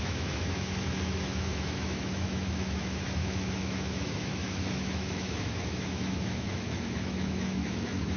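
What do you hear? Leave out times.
Raisin-processing machinery running steadily: a constant low mechanical hum under an even, dense noise, with no breaks or changes.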